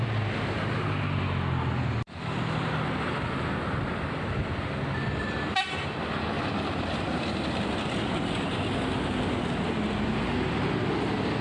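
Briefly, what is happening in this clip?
Heavy diesel traffic climbing a steep grade.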